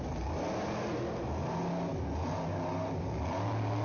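Grave Digger monster truck's supercharged V8 engine revving up and down several times as the truck drives across the dirt, loud and close.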